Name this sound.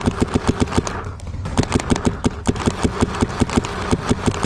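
paintball marker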